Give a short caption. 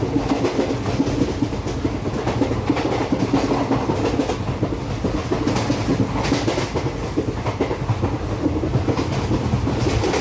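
ICF passenger coach running at speed, its wheels rumbling and clicking over the track in an irregular clickety-clack.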